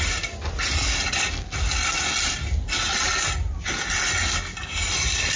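Metal garden rake dragged through loose crushed-stone gravel in repeated strokes, about one a second, levelling the gravel bed laid for a concrete floor.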